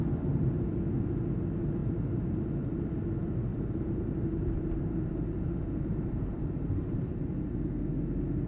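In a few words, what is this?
car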